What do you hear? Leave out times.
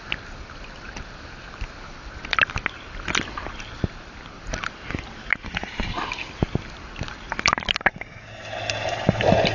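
Sea water lapping and splashing against a camera held at the surface, with scattered sharp splashes.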